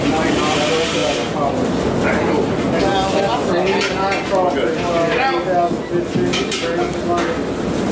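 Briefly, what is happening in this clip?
Several people talking at once while boiled crawfish clatter out of a perforated metal boiling basket onto a newspaper-covered table.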